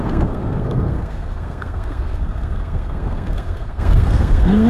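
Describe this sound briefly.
Wind buffeting the microphone.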